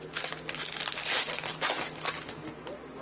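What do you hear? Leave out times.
Foil wrapper of a 2015 Panini Certified football card pack being torn open and crinkled by hand.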